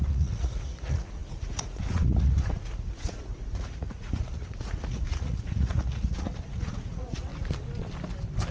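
Footsteps of a hiker walking on a dirt mountain trail and down earthen steps: a quick, irregular run of scuffs and knocks over a low rumble on the microphone.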